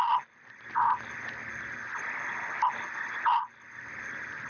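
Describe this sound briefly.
Loud, harshly distorted edited logo soundtrack: a steady shrill high tone over a harsh noise wash, broken by short blips a few times.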